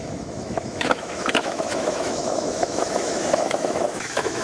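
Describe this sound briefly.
Skateboard wheels rolling on pavement, with several sharp clacks of the board hitting the ground.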